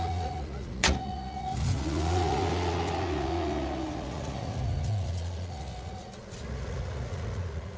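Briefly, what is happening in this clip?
Pickup truck engine running unevenly at low revs, with one rise and fall in revs and a few short beeps.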